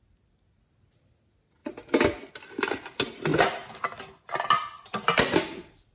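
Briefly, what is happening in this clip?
A soft knock.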